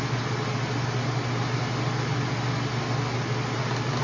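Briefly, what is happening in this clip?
Steady hum of an evaporative (swamp) cooler running.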